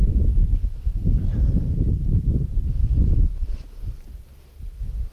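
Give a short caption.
Wind buffeting the microphone.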